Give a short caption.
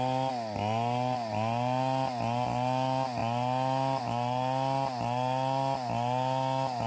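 Chainsaw cutting through a large log under load.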